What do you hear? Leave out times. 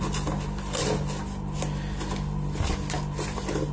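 Taped cardboard packaging being handled and pulled apart: irregular rustling and scraping with a few sharp crackles, over a low steady hum.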